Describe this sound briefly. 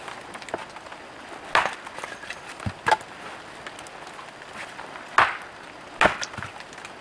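Blade strikes splitting firewood into kindling on a wooden chopping stump.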